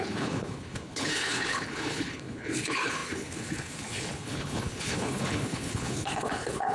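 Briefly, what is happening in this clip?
Steel spoon scraping and clinking on a hot iron tawa as oil is spread over a paratha, with the oil sizzling.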